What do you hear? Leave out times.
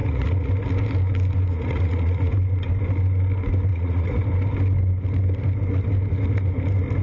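Riding noise of a bicycle on wet pavement, picked up through a seat-post-mounted GoPro camera: a loud, steady low drone of road vibration and wind, with no break or change.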